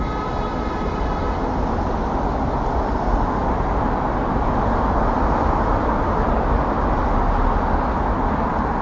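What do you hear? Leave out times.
City traffic and road noise heard while riding in a traffic lane.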